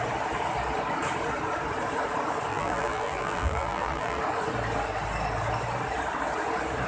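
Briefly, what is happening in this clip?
Shallow river water rushing steadily over rocks and small rapids.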